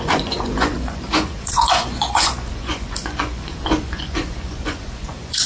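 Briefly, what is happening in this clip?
Close-up eating sounds of a paprika (bell pepper) cup stuffed with mashed sweet potato: crisp crunching bites and wet chewing clicks.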